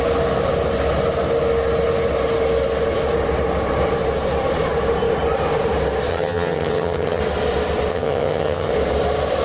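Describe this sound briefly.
Running noise inside a Wagonmash series 81 metro car.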